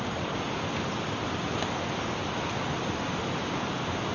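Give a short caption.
Steady high-pitched insect drone over an even hiss of outdoor background noise.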